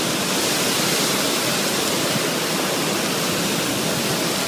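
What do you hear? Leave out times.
Heavy driving rain in a windy thunderstorm.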